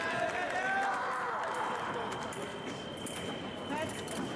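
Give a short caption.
Fencing hall ambience: voices and the fencers' footwork on the piste while they reset between touches.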